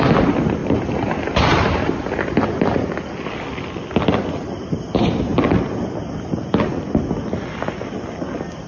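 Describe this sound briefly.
Firecrackers and fireworks going off all around: a run of sharp bangs at irregular intervals with crackling between them.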